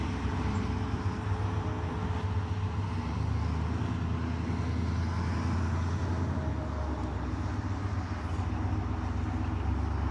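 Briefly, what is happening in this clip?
A 1956 Chevrolet Bel Air Nomad wagon's engine running with a steady deep rumble as the car drives past.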